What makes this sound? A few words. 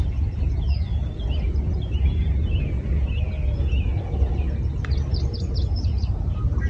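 bird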